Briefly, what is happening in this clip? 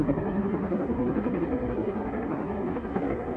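LMS Princess Coronation Class Pacific steam locomotive Duchess of Hamilton working a train past, loud and steady.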